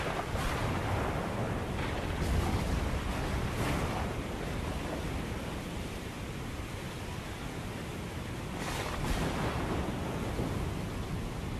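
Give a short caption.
Steady heavy rain with thunder.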